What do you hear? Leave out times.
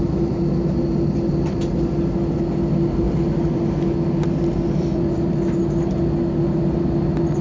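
Steady cabin drone inside an Airbus A321 on the ground before takeoff, its engines running, with a strong constant hum through it and an occasional faint click.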